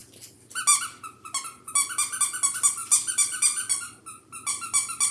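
Brittany puppy whining in quick, high-pitched yips, several a second, starting about half a second in with a short break near the end. It is the cry of a puppy wanting to be let out to play.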